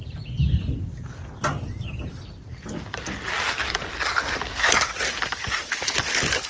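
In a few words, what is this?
footsteps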